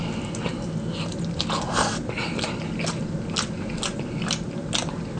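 A person chewing hot wings, with short crunching clicks about twice a second.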